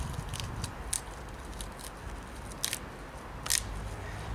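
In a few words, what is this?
demolition hammer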